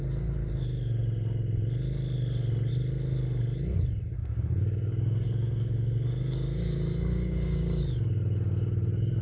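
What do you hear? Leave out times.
Enduro dirt bike engines running at low revs, their note rising and falling with the throttle and growing gradually louder as the bikes approach.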